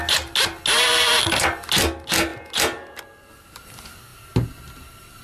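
Hand ratchet with a socket extension tightening nuts on the studs of a Honda GX240's air-cleaner base: a string of sharp ratchet clicks and metal clinks, with a short run of rapid clicking about half a second in. Later come two light taps.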